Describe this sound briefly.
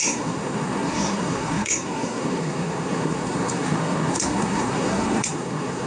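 Stainless cuticle nippers snipping a spotted puffer's overgrown beak teeth, heard as sharp clicks: a quick pair.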